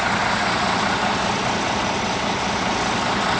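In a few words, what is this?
truck engine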